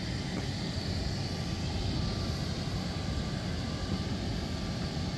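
Steady jet-turbine noise from aircraft on the airfield: a low, even rumble with a faint high whine over it.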